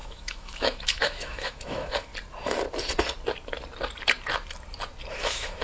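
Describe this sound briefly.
Close-miked eating sounds: a person biting and chewing mouthfuls of spicy hot pot noodles and vegetables, crunchy and wet, with many quick sharp clicks throughout.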